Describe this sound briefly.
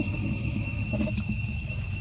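Insects trilling steadily in two high, even tones over a low outdoor rumble.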